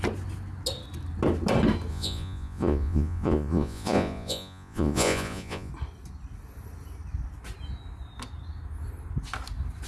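Clicks and clunks of a Honda Odyssey's hood being unlatched at its safety catch and lifted open: several sharp knocks in the first half, then only faint handling ticks.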